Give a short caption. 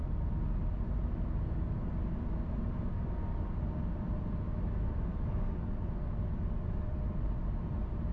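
Volvo B7TL double-decker bus under way, heard from the upper deck: a loud, steady drone over heavy road rumble.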